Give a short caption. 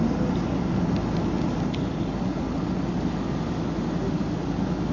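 Steady low rumble of a car engine idling.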